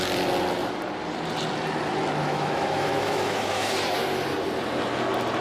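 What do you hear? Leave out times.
Race truck engines running at speed on an oval track. Trucks pass close by over and over, each swelling loud and sweeping down in pitch as it goes past.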